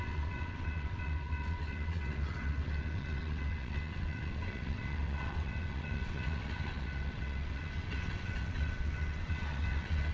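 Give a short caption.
Cars of a mixed freight train (boxcars, gondolas and covered hoppers) rolling past at a grade crossing: a continuous steady rumble of wheels on rail, with steady high-pitched tones above it.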